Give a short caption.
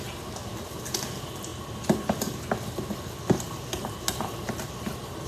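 A spoon stirring and scraping a thick ricotta and spinach filling in a stainless steel mixing bowl, with about six short clinks of the spoon against the bowl over a steady low hum.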